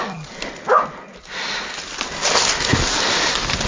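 A hunting dog gives three short yelps in the first second. Then footsteps rustle through dry leaf litter and brushy undergrowth, with a few sharp cracks and thuds.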